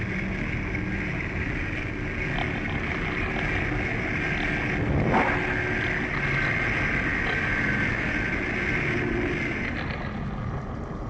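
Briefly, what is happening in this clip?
Steady rumble of ship noise recorded underwater by a hydrophone.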